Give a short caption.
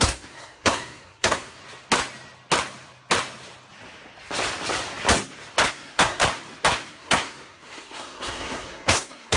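Pistol shots fired in rapid strings, many as quick pairs, with short pauses between strings.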